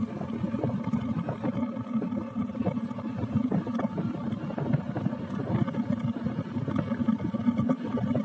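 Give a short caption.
Motorcycle engine running steadily while riding along a road, with road and wind noise underneath.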